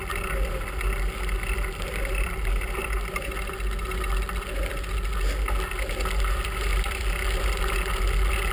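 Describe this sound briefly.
Bicycle riding over a gravel carriage road, heard through a handlebar-mounted camera: a steady low rumble of wind and road vibration on the microphone, with scattered small knocks from bumps.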